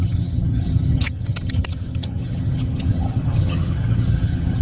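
A few sharp plastic clicks from a toy train's battery holder being handled while batteries are fitted, about one to two seconds in, over a steady low hum.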